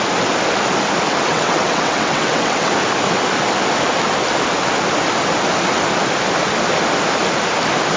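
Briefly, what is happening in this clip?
Mountain river rushing steadily: an even, unbroken noise of fast-flowing water.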